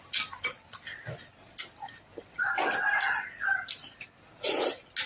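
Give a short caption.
Close-miked eating: wet mouth clicks and smacks of chewing grilled squid.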